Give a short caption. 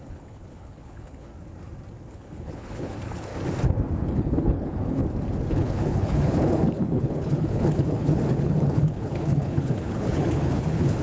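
Rain falling steadily through a thunderstorm.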